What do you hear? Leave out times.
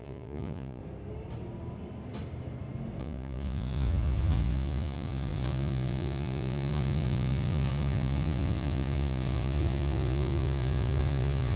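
Diesel engine of a KiHa 11 railcar, heard inside the car, running under throttle as the train pulls away.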